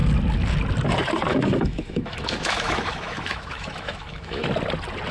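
Water sloshing against a fishing kayak's hull, with scattered knocks and rustles.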